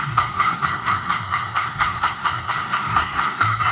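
Sound-equipped HOn3 model 2-8-0 steam locomotive chuffing at a steady beat, about five chuffs a second, from its onboard speaker as it runs past. Low shifting tones sound underneath.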